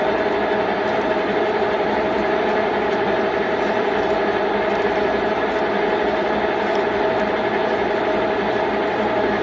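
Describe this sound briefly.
A 1616 metal lathe running steadily while a large twist drill cuts the centre bore of a spinning backplate blank: a constant machine drone with several steady tones, even in level throughout.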